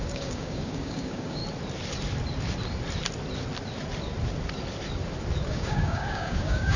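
Rural outdoor ambience: small birds chirping over and over, a thin high trill for a few seconds in the middle, and a chicken clucking near the end.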